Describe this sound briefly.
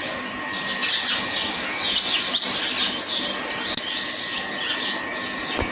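A dense chorus of many small songbirds chirping and twittering without pause, short high notes overlapping one another throughout.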